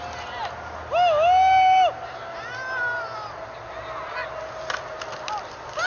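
Spectators shouting long, high-pitched calls as a football play runs: one loud drawn-out shout lasting about a second, starting about half a second in, then a shorter, higher call around two and a half seconds in.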